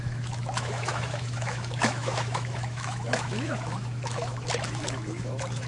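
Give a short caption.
Swimming-pool water splashing and trickling.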